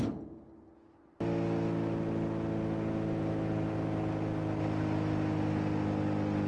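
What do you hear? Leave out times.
A single sharp clang as the chipper's steel infeed tray drops open.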